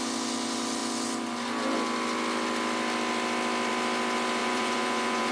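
Small air compressor of a portable oxygen infusion unit running with a steady hum, driving an airbrush gun that sprays oxygen activator; the high hiss eases about a second in.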